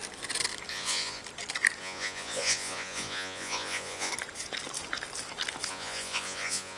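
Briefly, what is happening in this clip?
Staffordshire Bull Terrier biting and chewing on a frozen icypole, crunching the ice in irregular bouts with short pauses.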